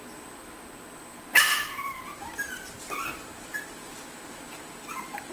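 Puppies yipping and whimpering: one sharp loud yip about one and a half seconds in, then a few short high-pitched yips and whimpers.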